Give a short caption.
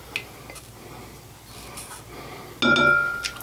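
A spatula scraping melted butter out of a small ceramic dish over a bowl.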